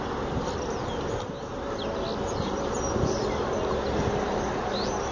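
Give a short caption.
Outdoor pond-side ambience: a steady low rumble and buzzing hum, with short, faint high bird chirps scattered over it.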